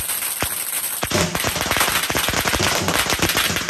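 Firecrackers: a few single bangs, then, from just over a second in, a string of firecrackers going off in a dense, rapid run of bangs.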